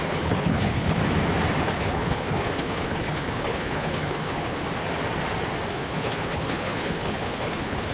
Rende 2nd Rd., 桃園市八德區 - Thunderstorm
Thunderstorm, rain, Traffic sound
Zoom H2n MS+XY